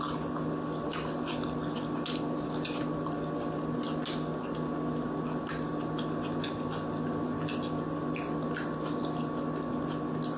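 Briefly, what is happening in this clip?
Close-miked eating: chewing and small wet mouth sounds, with scattered light clicks of a fork against a plate, over a steady low hum.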